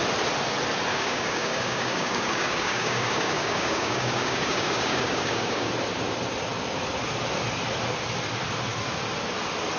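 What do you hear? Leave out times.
S-gauge model trains running on the layout's metal track.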